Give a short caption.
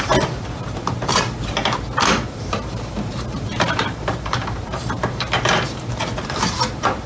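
Scattered small clicks and rustles of a floppy-drive ribbon cable's connector being worked onto its pin header, with hands brushing the drive's metal cover.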